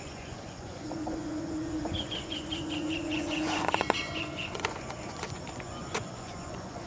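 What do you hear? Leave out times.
Outdoor pond-side ambience with insects droning steadily throughout.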